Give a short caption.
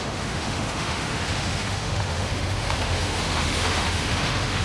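Mini Cooper S Countryman ALL4 driving past on a dirt forest track.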